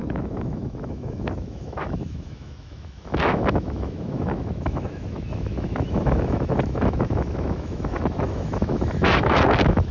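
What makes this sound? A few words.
wind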